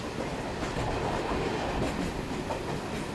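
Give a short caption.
Steady rolling rumble and rattle of an electric suburban train (EMU) heard from its open doorway, with the wagons of a freight train running close alongside on the next track; wheels clack over rail joints in many short sharp clicks.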